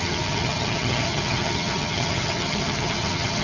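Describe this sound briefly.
Tormach AF50 bandsaw running steadily, its blade cutting through a stack of aluminium bars: an even motor hum with a strong low tone under a steady hiss.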